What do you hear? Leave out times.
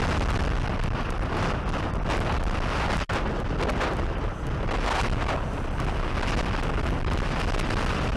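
Storm wind buffeting the microphone in a loud, continuous, gusty rumble, with heavy surf breaking on the rocky shore beneath it.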